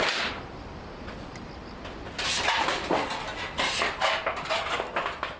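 A thin sheet-metal fire pan being handled and slotted onto the wire rods of a folding fire stand: a brief rattle at the start, then a run of irregular metallic clatters and scrapes as the plate rubs and knocks against the rods.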